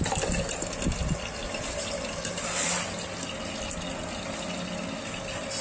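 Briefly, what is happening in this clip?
Battered milkfish (bandeng presto) frying in hot oil in a small electric frying pan.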